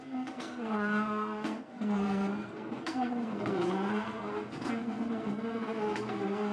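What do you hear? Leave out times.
Comfee masticating juicer's motor running while its auger crushes a large beet.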